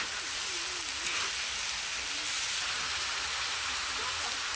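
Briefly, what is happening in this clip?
Chopped eel and lemongrass sizzling steadily in a hot wok, stirred now and then with a metal spatula.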